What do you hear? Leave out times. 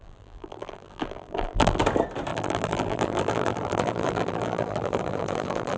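Hundreds of glass marbles and larger balls rolling down a long perforated-board chute: a dense, continuous clattering rattle.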